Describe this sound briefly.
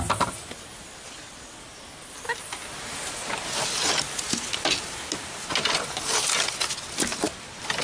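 Wooden planks knocking and clattering as they are handled.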